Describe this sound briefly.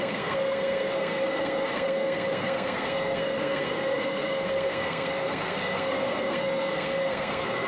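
A parked Airbus A400M's turbines running steadily on the ground: a loud, even rush with a constant whine and a higher whistle above it.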